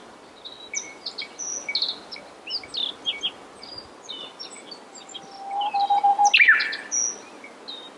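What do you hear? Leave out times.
Wild songbirds singing.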